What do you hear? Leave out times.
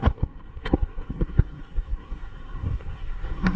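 Mountain bike rolling fast down a dry dirt trail: a steady rumble of tyres on dirt with frequent irregular knocks and rattles from the bike over bumps.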